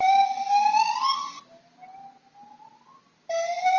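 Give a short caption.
Gibbon calling.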